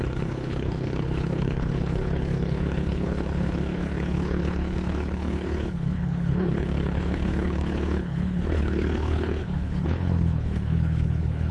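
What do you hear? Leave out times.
Honda Super Cub C125's single-cylinder four-stroke engine running through a Yoshimura GP-Magnum Cyclone aftermarket muffler while riding. The exhaust note climbs and falls as the bike accelerates and eases off, with several brief drops in the sound.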